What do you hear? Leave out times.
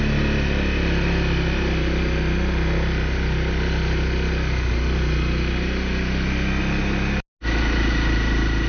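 Honda CRF250L's single-cylinder four-stroke engine running steadily under way on a dirt track.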